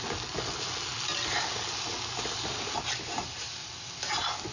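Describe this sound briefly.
Potato and spinach filling sizzling gently in a steel kadai, with a few sharp metallic clinks as the lid comes off and a metal spatula stirs and scrapes against the pan.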